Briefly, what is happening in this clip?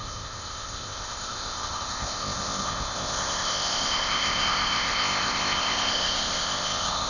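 2004 Mercedes Sprinter 616 CDI's 2.7-litre turbo diesel idling steadily.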